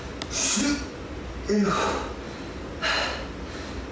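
A man's forceful, breathy exhales of effort during one-arm dumbbell rows, three in a row about a second and a quarter apart, each starting with a short low grunt. A small click comes just before the first.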